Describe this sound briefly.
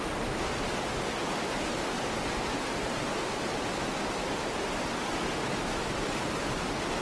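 Fast-flowing forest stream rushing over rocks: a loud, steady, unbroken rush of water.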